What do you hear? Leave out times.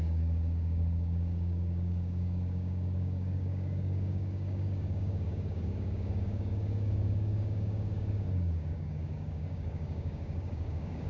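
Alexander Dennis Enviro400 double-decker bus's diesel engine pulling at road speed, heard from inside the saloon as a loud, low drone from a blown exhaust.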